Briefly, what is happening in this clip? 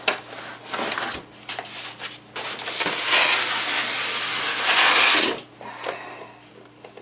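Cardboard rubbing and scraping as a boxed scan tool is slid up out of a tight cardboard shipping carton.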